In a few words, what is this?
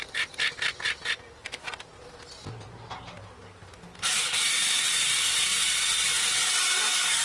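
drill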